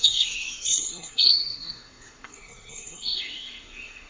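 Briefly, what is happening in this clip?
Birds calling.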